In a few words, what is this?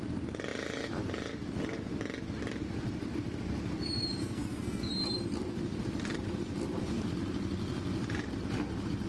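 motorcycle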